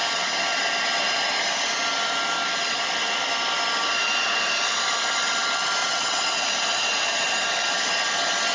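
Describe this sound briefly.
Handheld hair dryer running steadily, a rush of air over a motor hum, blowing on a wet puppy's coat; its tone wavers briefly a few times as it is moved.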